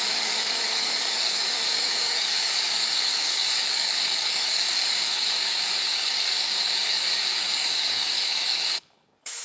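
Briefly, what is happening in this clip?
Compressed air rushing through an Airlift coolant vacuum-fill tool as it pulls vacuum on a Porsche 996 cooling system, a steady hiss. Leftover coolant still in the system is being pushed out through the tool's breather.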